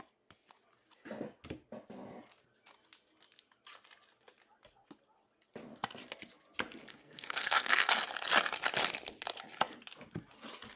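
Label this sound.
foil wrapper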